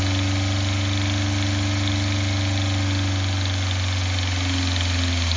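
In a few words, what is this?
car engine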